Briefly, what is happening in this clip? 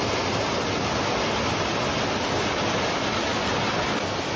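Steady rush of water from White Oak Canyon's lower falls, a small cascade sliding down rock slabs into a pool.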